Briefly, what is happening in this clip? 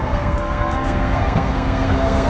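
Cessna 182 single-engine propeller plane flying overhead.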